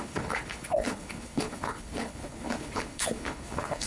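Close-miked chewing and biting of a chocolate-coated ice cream bar: an irregular run of wet mouth clicks and smacks, the loudest about a second in.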